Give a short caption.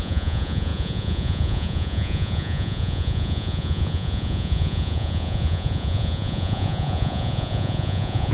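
Outdoor ambience: a steady high-pitched insect drone over a low rumble.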